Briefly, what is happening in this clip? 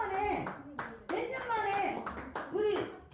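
Repeated hand claps at an uneven pace, with a voice talking over them.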